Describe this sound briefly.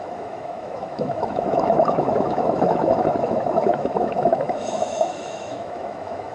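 Scuba diver's regulator breathing underwater.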